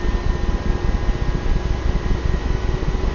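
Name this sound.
room hum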